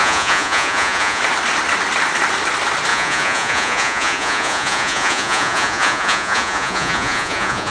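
Audience applauding: dense hand-clapping that holds steady and dies away near the end.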